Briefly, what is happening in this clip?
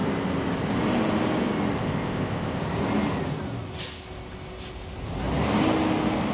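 Diesel engines of a dump truck and an asphalt paver running together as the truck tips asphalt into the paver.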